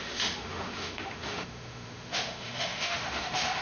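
A sheet of vinyl wrap and its paper backing being handled and unrolled, giving a string of short, soft crinkles and taps.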